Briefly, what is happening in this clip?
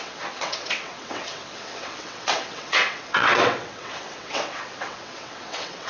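Scattered clicks and knocks of hands handling metal tools and parts.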